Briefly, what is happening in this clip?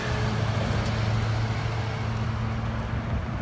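Vehicles driving past on a road, engine and tyre noise.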